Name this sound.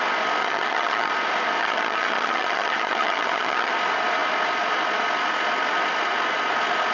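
lathe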